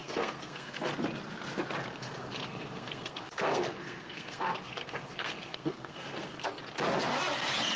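Clunks and knocks of people scrambling into an old Chevrolet pickup truck's cab, the loudest about three seconds in. About six and a half seconds in, a louder steady noise starts and builds to the end.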